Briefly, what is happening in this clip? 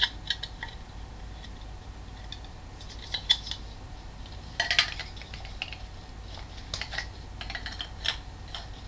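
Plastic parts of a disassembled Nerf Maverick Rev-6 blaster being handled and fitted together: irregular light clicks, taps and rattles of hard plastic.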